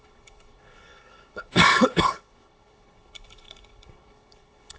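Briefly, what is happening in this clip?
Computer keyboard keys pressed lightly a few times while code is edited.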